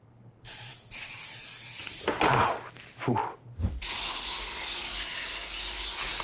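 Aerosol non-stick cooking spray hissing onto the plates of a preheated waffle iron. A couple of short bursts come first, then a steady spray lasting about three seconds.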